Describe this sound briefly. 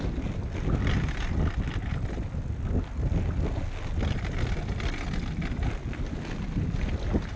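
Wind rumbling on a GoPro's microphone while a recumbent trike rolls along a rough dirt trail, with the crunch and rattle of tyres over the bumps.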